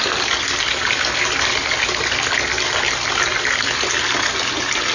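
Tap water gushing from a bathtub spout into the tub, a steady splashing rush that cuts off suddenly near the end.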